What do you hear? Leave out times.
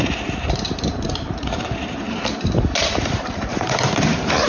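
A tape-wrapped cardboard shipping box being handled and opened by hand: irregular scraping, tapping and tearing of cardboard and packing tape.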